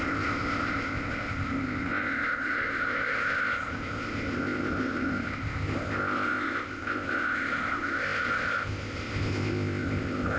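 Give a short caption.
Suzuki LT-Z400 quad's single-cylinder four-stroke engine under way, revving up and down again and again as the rider works the throttle.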